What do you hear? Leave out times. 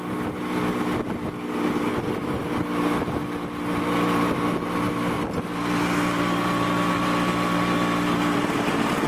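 Engine of a moving road vehicle running at a steady speed, heard from inside the cabin: a steady, even hum over road and wind noise.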